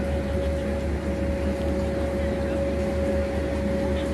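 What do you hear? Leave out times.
A steady mechanical drone with a constant mid-pitched whine, over a fluttering low rumble of wind on the microphone.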